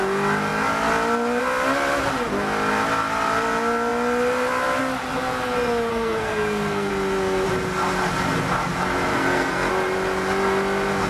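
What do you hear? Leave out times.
Ferrari 430 GT3 V8 engine heard from inside the cockpit at racing speed, its pitch rising and falling as the car slows for corners and accelerates out of them.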